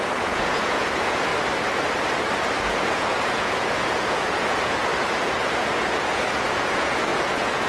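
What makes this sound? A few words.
jet engine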